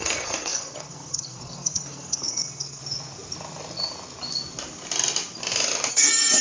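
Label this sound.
buzzer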